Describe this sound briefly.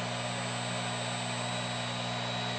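Flashforge Guider 2 3D printer's Z-axis stepper motor driving the build plate during the bed-levelling routine: a steady, even-pitched hum with a high whine.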